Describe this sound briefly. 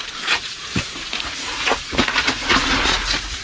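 Scuffing, scraping and rustling of a person crawling through a narrow rock cave, with several sharp knocks and clicks scattered through it.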